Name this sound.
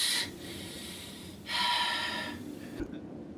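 breathy gasps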